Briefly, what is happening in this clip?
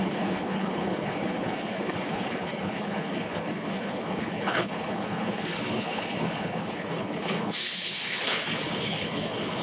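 Diesel railcar running slowly, heard from inside the cab, with a steady engine drone and track noise.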